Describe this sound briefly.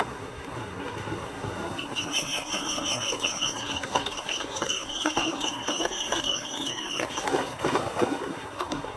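Motorbike running along a rough dirt road, with wind buffeting the microphone and the knocks and rattles of the jolting ride.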